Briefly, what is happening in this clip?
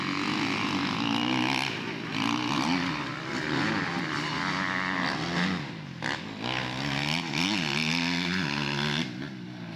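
Motocross dirt bike engines revving up and dropping off again and again as the riders accelerate and shift around the track.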